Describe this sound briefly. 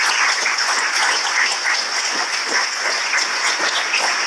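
Audience applauding at the close of a lecture.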